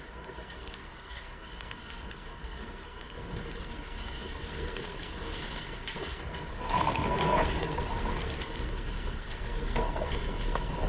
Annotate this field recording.
Recorded with contact microphones placed on the tin-plate road sign. In some way it works like a membrane "catching" not only snowflakes hitting the tin, but also the sound of cars passing by...